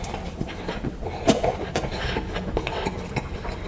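Close-miked eating sounds: a big bite into a soft bread roll and chewing, with sharp wet mouth clicks, the loudest about a second and a half and two seconds in.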